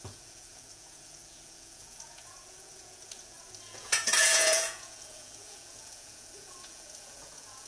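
Onions and spice powders frying in oil in a pot over a gas flame, sizzling quietly and steadily. A short, loud clatter lasting under a second comes about three and a half seconds in.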